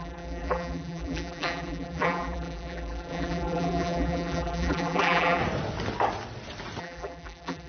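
Wire whisk working thick cake batter in a glass bowl, knocking against the bowl now and then: a few sharp clinks, the loudest about four and a half seconds in.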